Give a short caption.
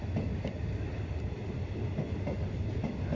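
A Class 66 diesel locomotive passes.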